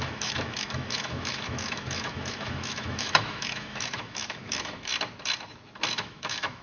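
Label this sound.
ratchet wrench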